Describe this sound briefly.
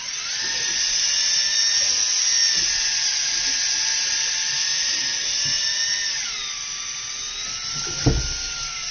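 Electric fishing reel's motor winding in line.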